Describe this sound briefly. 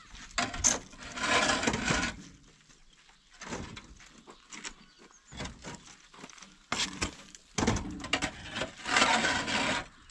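Hollow concrete blocks clunking and scraping against one another as they are slid off a truck bed and set down on a stack, in irregular bursts with sharp knocks.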